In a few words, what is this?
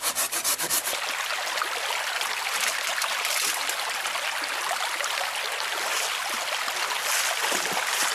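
hand saw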